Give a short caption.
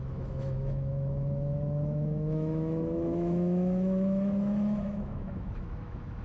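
Infiniti G35's 3.5-litre V6 engine and exhaust heard from inside the cabin.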